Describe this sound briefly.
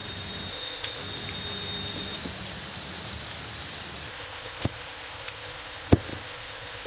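Steady rain falling, with about a dozen louder single drops landing close by, scattered irregularly through the rain.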